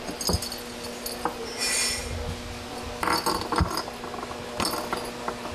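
A cat stirring and rolling over on cloth bedding: scattered soft knocks, rustles and a few light clinks, over a steady low hum.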